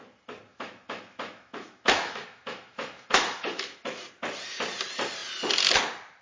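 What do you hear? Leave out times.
Cordless drill driving screws through a galvanized steel joist hanger.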